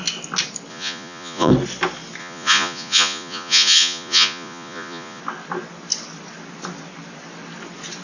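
Irregular metallic clicks and taps of a ring spanner and screwdriver working a valve rocker's adjusting screw and locknut on a Land Rover Series diesel engine, while the valve clearance is being set. A duller knock comes about two seconds in, and the clicks thin out in the second half.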